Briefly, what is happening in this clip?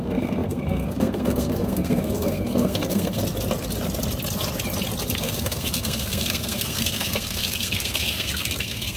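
Gel water beads pouring into a plastic tub.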